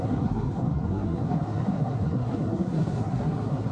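Engine of a motorized outrigger boat running steadily at cruising speed, with the rush of water along the hull as it cuts through choppy sea.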